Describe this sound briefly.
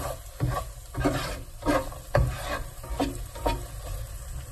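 Chopped onion, ginger-garlic paste and green chili sizzling in hot oil in a non-stick frying pan, stirred with a spatula that knocks and scrapes against the pan.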